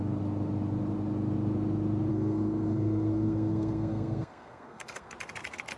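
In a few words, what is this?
car engine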